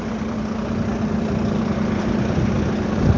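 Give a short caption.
Road traffic at a bus stop: lorries, cars and double-decker buses passing.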